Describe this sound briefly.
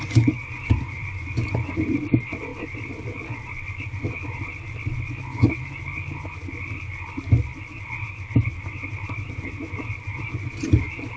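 Barn owl shifting and settling in her nest box, her feet and body knocking and scraping on the wooden floor and shavings in scattered, irregular thumps. Under it runs a steady high-pitched background drone.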